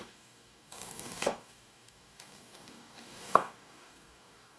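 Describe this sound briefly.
Kitchen knife cutting on a wooden chopping board: sharp knocks in uneven runs with pauses between.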